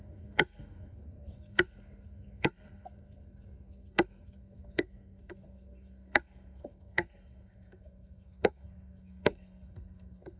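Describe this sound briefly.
Extrema Ratio Tuscan's Böhler N690 steel blade chopping into a seasoned log.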